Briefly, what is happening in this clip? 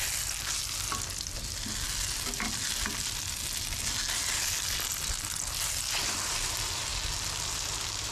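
A cha-om and egg omelette sizzling in hot oil in a frying pan, with a spatula scraping and clicking against the pan now and then.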